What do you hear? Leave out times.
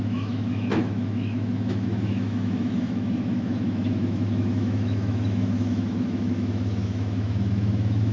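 Dodge Ram 1500's 3.7L V6 with Flowmaster Super 40 dual exhaust idling steadily.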